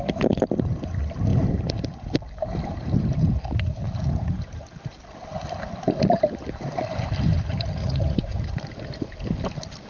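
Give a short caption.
Muffled underwater sound from a camera held below the surface: water rumbling and sloshing against it in irregular surges, with scattered sharp clicks and knocks.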